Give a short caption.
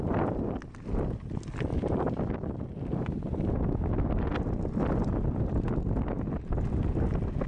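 Loud wind noise buffeting a GoPro Hero3+ Black's microphone as a mountain bike rides a gravel singletrack. Through it runs the crunch and clatter of the tyres and bike over stones, a stream of short knocks.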